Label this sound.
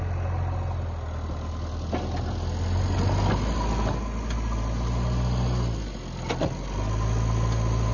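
backhoe loader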